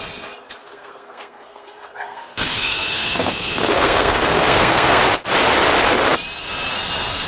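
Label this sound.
electric drill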